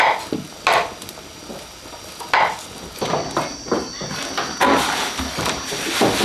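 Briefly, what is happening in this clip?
High, steady insect buzzing.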